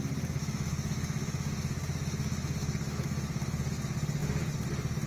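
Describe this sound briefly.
Small petrol engine of a portable milking machine running steadily at an even speed, driving the vacuum pump while the teat cups are on the cow.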